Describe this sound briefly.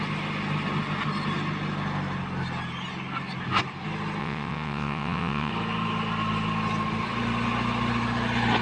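JCB 3DX backhoe loader's diesel engine running under load as the front loader works soil; the engine note sags and picks up again several times, with a thin steady whine above it.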